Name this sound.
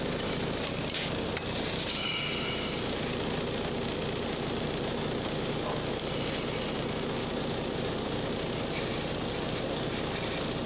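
vibration table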